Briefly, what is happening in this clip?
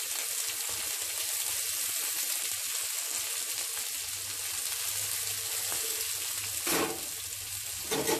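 Sliced onions, green peas and dried red chillies sizzling in hot oil in a kadai, a steady hiss.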